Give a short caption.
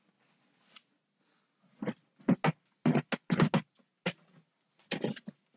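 Broom sweeping a floor: scraping strokes of the bristles mixed with sharp knocks and bumps, some close to the microphone.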